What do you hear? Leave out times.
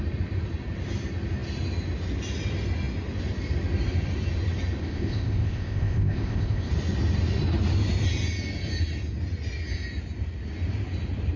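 Loaded freight cars rolling past on the rails, a steady low rumble of wheels on track.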